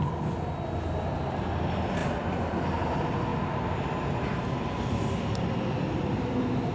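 MARTA rapid-transit railcar heard from inside as it slows into a station: a steady rumble of wheels and running gear, with a motor whine that falls slowly in pitch as the train loses speed. A couple of sharp clicks sound near the end.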